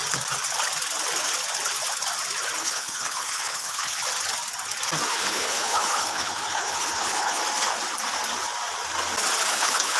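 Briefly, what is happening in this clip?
Steady rushing and splashing of floodwater.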